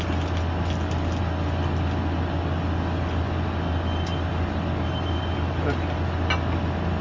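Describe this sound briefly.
Steady low hum over a constant rumbling background noise, like road traffic or a motor running.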